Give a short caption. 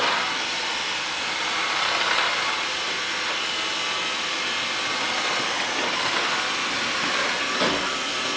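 Xiaomi Mi Robot Vacuum running steadily, its brushless fan motor and brushes going as it cleans along the edges of the room.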